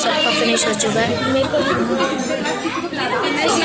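Overlapping chatter of several people talking at once in a busy restaurant, with no single voice standing out.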